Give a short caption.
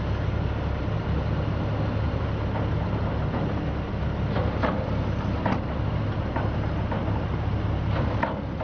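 Truck crane's diesel engine running with the whine of its hydraulic pump while the boom is worked.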